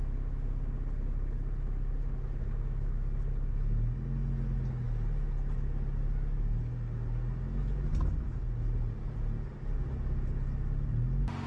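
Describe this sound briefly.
Jeep Wrangler's engine running at low revs as it crawls over rocks, its pitch swelling and dipping a little with the throttle.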